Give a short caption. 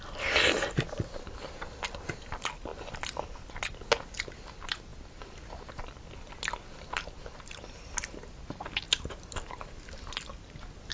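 Close-miked chewing and mouth sounds of a person eating rice and mutton curry by hand: frequent small wet clicks and smacks.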